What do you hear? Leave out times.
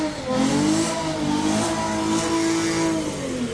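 Dodge Challenger's engine revving hard, its pitch climbing and falling several times.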